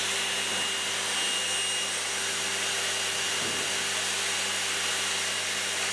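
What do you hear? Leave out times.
Graule angle and mitre saw running steadily, its blade cutting through wooden boards several times.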